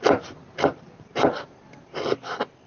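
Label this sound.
knife chopping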